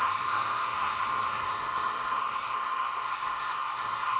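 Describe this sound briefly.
Milling machine spindle running steadily with a 1/8-inch two-flute end mill cutting a metal part, a constant high whine over a lower motor hum.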